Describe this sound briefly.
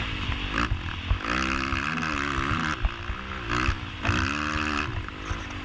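Honda TRX450ER quad's single-cylinder four-stroke engine revving up and falling back over and over while being ridden, with scattered sharp knocks and clatter.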